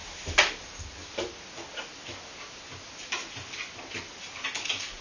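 Irregular light clicks and taps on bare wooden floorboards from a dog's claws and a person's footsteps as they move, with one sharper click about half a second in.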